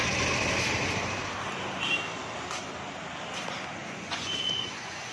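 Street traffic noise, a steady rush, with two brief high-pitched beeps from vehicles about two and a half seconds apart.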